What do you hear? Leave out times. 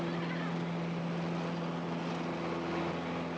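Single-engine light aircraft's engine and propeller running with a steady low drone, heard from inside the cabin as the plane rolls along the runway.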